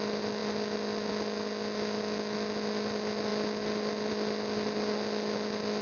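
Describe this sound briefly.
A vehicle's engine droning steadily at constant cruising speed, with road and wind noise.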